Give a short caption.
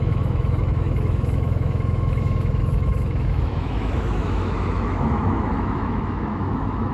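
Nancy's rubber-tyred Bombardier TVR guided tram running on the street in road mode under its trolley poles. A low rumble with a steady electric whine fades as one vehicle moves away.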